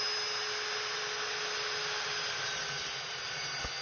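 Evolution S380CPS steel chop saw's carbide-tipped blade cutting through rusty steel angle iron. It starts suddenly and then runs as a steady cutting noise with a faint whine.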